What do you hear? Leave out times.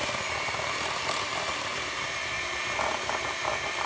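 Electric hand mixer running steadily, its beaters working stiff, crumbly cookie dough as flour is mixed in, with a few sharp clicks scattered through.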